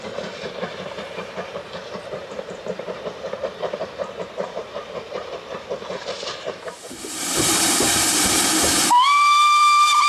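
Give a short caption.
Distant steam locomotive working a train uphill, its exhaust beats coming in a fast, even rhythm.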